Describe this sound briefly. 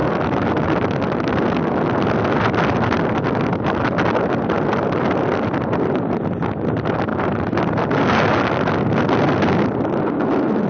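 Wind rushing loudly over the microphone of a moving motorbike, with the bike's engine and road noise running steadily underneath.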